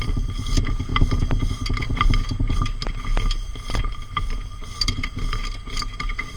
berlin, ohlauer str., waschsalon - normal washing program
normal washing operation, contact mic recording
Berlin, Germany